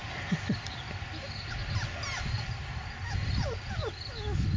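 Beagle puppies whimpering, a string of short, high squeaks that fall in pitch, with two short low sounds about half a second in.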